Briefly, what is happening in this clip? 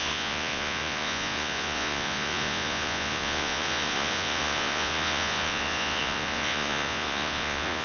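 Street and traffic noise around a tram on wet tracks.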